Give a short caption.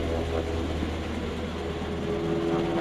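Black Hawk army helicopter in flight.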